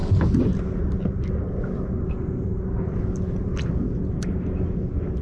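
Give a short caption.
Steady low hum of the small boat's motor.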